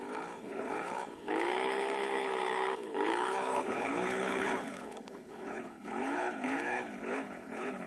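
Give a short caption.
Can-Am Renegade ATV's V-twin engine revving up and down again and again under load as it ploughs through deep snow in two-wheel drive.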